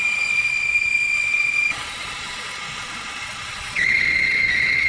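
Compressed shop air rushing through an AirLift venturi coolant-vacuum tool, pulling a vacuum on the cooling system: a loud, steady, whistling hiss. It drops to a softer hiss about two seconds in and comes back loud, with a slightly lower whistle, about two seconds later.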